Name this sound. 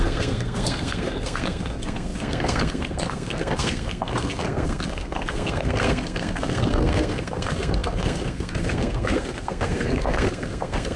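footsteps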